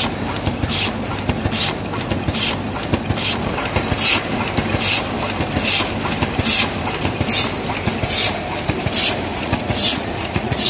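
Eraser packing machine running: a steady mechanical clatter with a short hiss that repeats evenly, a little more often than once a second.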